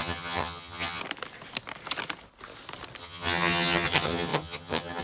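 Handling noise from a phone being moved and rubbed: rustling, scraping and scattered clicks on its microphone. It gets louder and fuller about three and a half seconds in.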